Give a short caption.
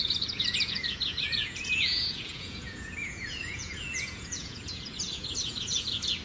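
Birds chirping and singing.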